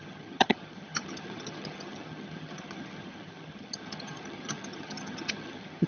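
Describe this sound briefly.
Keystrokes on a computer keyboard, faint, in short scattered bursts with pauses between them.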